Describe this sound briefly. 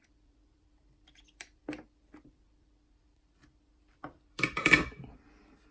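Small clicks and taps of hand soldering work on a guitar pickguard's potentiometers, as a capacitor lead is soldered onto a pot lug.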